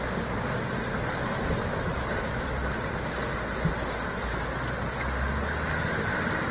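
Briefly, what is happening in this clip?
Land Rover Discovery wading through a river.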